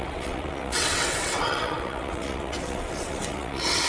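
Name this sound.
breathing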